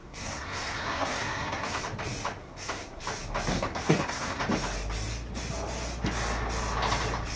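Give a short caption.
Aerosol can of high-heat spray paint hissing faintly in many short, quickly repeated bursts.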